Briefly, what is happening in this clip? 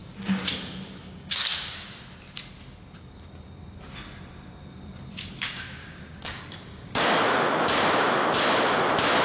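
Glock 17 9 mm pistol firing CZ Limit-Z 140-grain full-metal-jacket rounds.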